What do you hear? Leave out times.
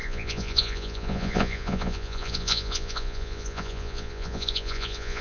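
Ducklings dabbling in a small water dish.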